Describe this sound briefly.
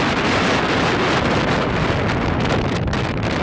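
Strong blizzard wind blasting across the microphone: a loud, steady rush of wind noise.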